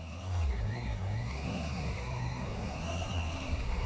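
Triumph Tiger 800's three-cylinder engine pulling away and accelerating. Its pitch dips briefly about a second in, then rises and holds steady.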